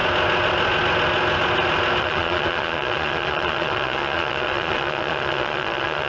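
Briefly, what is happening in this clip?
2003 Audi A4's 3.0-litre V6 idling steadily on its first run after a broken timing belt and cylinder head repair.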